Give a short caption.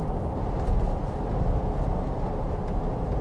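Steady low rumble of engine and road noise heard inside the cabin of a 2009 Range Rover 3.6 TDV8 diesel.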